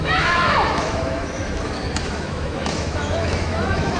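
Sports shoes squeaking on a badminton court floor, a short cluster of squeaks about half a second in, over the chatter of people in a large indoor hall.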